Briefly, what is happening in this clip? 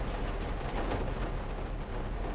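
Rain falling on a 1974 Valiant, heard from inside the car's cabin: a steady, even patter of many drops on the windshield and body.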